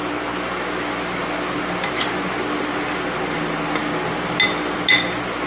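Cutlery clinking against a plate a few times as food is scooped up, the two loudest clinks about half a second apart near the end, over a steady low hum.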